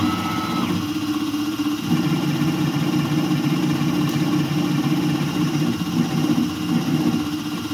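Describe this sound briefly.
Langmuir Systems MR-1 CNC mill cutting an aluminum part with an end mill under flood coolant.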